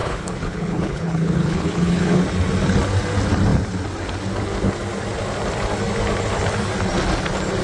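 A touring motorcycle's engine running at a steady road speed, a low hum under a rough rush of wind across the microphone, heard from the rider's seat.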